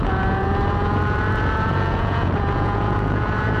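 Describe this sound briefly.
Onboard sound of a Division 1 superkart's 250cc two-stroke racing engine at speed, its note climbing in steps as it pulls up through the gears, holding high.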